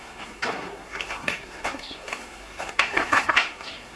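Pig calling in short, irregular bursts.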